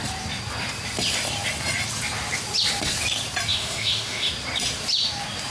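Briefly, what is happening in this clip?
A hoe chopping into dry, hard soil.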